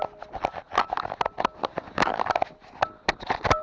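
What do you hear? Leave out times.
Handling noise on a body-worn action camera: clothing fabric rubbing and knocking against the microphone in a quick run of rustles and sharp clicks.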